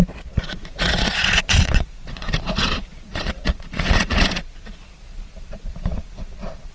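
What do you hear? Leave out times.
Muffled handling noise from a waterproofed action camera held underwater in a landing net: the housing scraping and knocking against the mesh and water.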